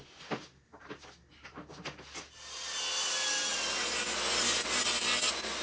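A few knocks as a sheet of plywood is handled. Then, about two and a half seconds in, a table saw comes up to speed and runs steadily, its blade cutting through the plywood as it is pushed along the fence.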